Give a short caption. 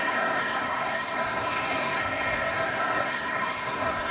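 Gallmeyer & Livingston No. 25 hydraulic surface grinder running.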